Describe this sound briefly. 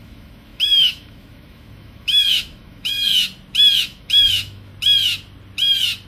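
Blue jay giving about thirty harsh 'jay' jeer calls in bouts of two to eight, with short pauses between bouts. This is the scolding alarm call blue jays use to mob a predator such as a cat.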